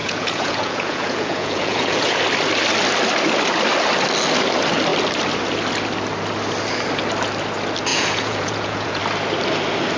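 Small waves lapping and washing against the rocks of a jetty: a steady wash that swells louder about two and a half to four and a half seconds in, then settles.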